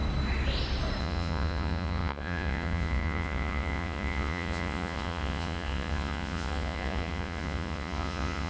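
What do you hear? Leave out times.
City street ambience: steady traffic noise from passing cars.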